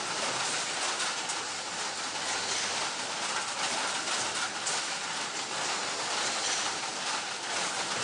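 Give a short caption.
Fruit-packing machine running: its conveyor belts run with a steady, loud clatter of fruit rolling and knocking along the lanes.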